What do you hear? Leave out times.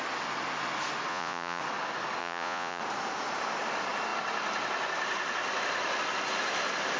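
Heavy road traffic going round a roundabout: the steady noise of lorry diesel engines and tyres as a loaded car transporter and articulated lorries pass, with a van and cars among them.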